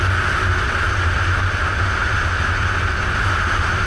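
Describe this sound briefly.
Onboard riding sound from a motorbike at speed: a steady engine drone under strong wind rush buffeting the camera mic.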